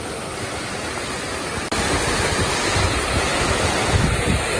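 Steady rush of water pouring over a low concrete weir, getting louder about two seconds in.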